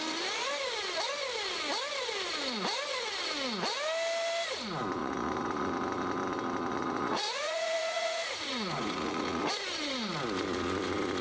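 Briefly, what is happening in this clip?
Nitro RC buggy engine cycling through repeated rounds.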